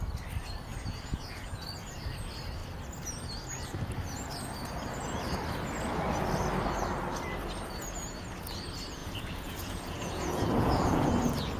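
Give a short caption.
Small birds chirping again and again over a low rumble.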